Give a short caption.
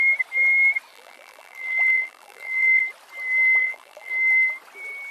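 Greater hoopoe-lark singing.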